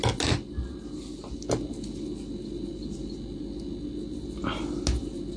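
Scissors clicking twice about half a second in as the yarn is cut, followed by a few faint clicks and handling of the crocheted piece and yarn.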